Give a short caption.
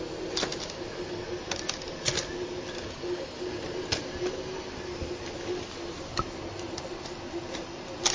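Irregular light clicks and taps of hands handling and fitting parts on a V-slot aluminium-extrusion frame and its control box.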